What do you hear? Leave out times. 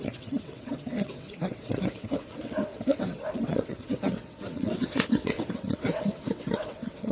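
A black sow and her piglets of the Cambodian Chrouk Kandorl breed grunting in their straw nest.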